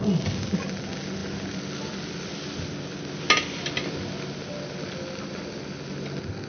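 Marinated beef bulgogi sizzling on a wire grill over a charcoal fire, a steady hiss. One sharp crack about three seconds in, followed by a couple of smaller clicks, is the loudest sound.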